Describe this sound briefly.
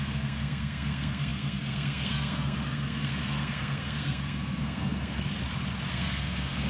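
Boeing B-17 Flying Fortress's four Wright R-1820 Cyclone radial engines running as it taxis, a loud, steady low drone.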